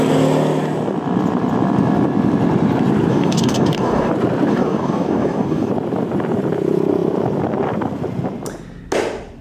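An engine running steadily close by, a dense pulsing drone that fades out about eight seconds in.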